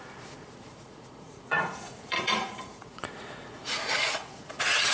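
Steel bending bar being set into a Baileigh sheet-metal brake: two sharp metal clanks about two seconds in, a small click, then metal scraping as the bar is slid into place, loudest near the end.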